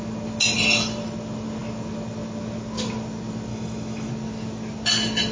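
A metal spoon scraping and clinking against a ceramic plate while eating: once about half a second in, a faint tick around the middle, and again near the end, over a steady low hum.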